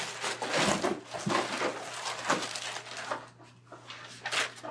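Plastic packaging wrap crinkling and rustling as it is handled in a cardboard shipping box, with a louder crinkle about four and a half seconds in.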